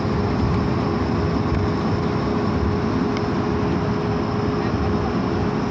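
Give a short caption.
Cabin noise inside an Airbus A220-300 taxiing after landing: a steady rush and hum from its Pratt & Whitney PW1500G geared turbofans at taxi power and the cabin air system.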